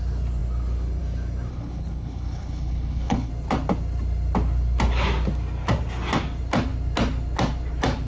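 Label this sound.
foot kicking board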